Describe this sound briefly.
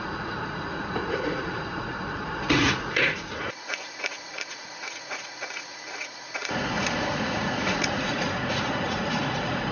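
Kitchen knife slicing cherry tomatoes and garlic on a wooden cutting board. Quiet room tone is broken by a few single light taps.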